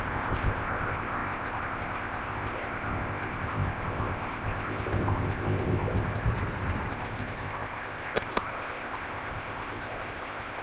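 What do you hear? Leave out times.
Heavy rain falling steadily.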